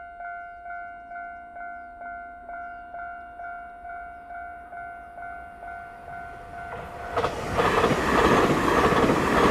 景美村, Sioulin Township - Train traveling through
In the railway level crossing, Train traveling through, The weather is very hot
Zoom H6 MS+Rode NT4